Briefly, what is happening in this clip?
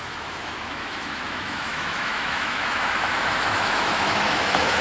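A camper van driving past on the road.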